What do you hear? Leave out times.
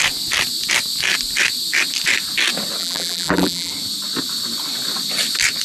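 Salt and pepper shaken from a shaker over raw pork tenderloins.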